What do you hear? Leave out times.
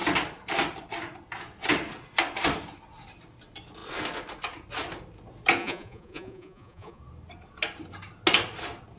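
A computer power supply unit being fitted into the back of a sheet-metal PC case: repeated metal knocks, clanks and scraping as it is pushed and shifted into place.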